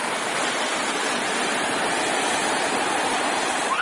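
Steady, even rush of running water. Just before the end a short high-pitched sound starts with a quick rise in pitch.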